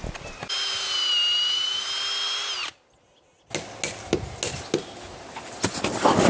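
Cordless drill boring a tap hole in a maple trunk for about two seconds, its motor pitch sagging a little under load and rising just as it stops. After a short break come several sharp knocks and some handling noise at the tree.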